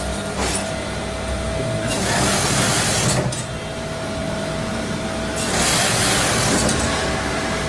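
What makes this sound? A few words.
sewing machine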